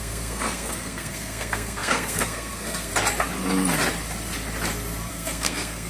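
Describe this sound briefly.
Kobelco mini excavator's diesel engine running steadily while its bucket loads and presses trash and demolition debris into a dump truck's bed.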